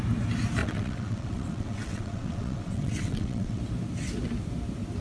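Steady low background rumble, with a few short soft crinkles, about one a second, as fingers crimp pie dough against the rim of a foil pie pan.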